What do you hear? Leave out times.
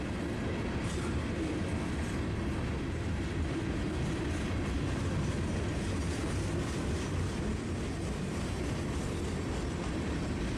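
Freight train cars rolling past at a level crossing: a steady, loud rumble and clatter of steel wheels on the rails.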